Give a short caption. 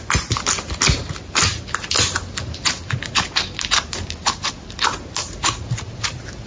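Glossy slime being squished and pulled by hand, a rapid run of sticky clicks, pops and crackles.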